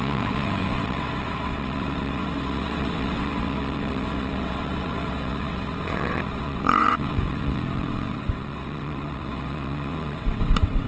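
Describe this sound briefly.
Off-road vehicle engine running under load.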